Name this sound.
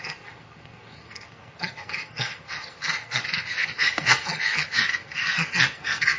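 monkey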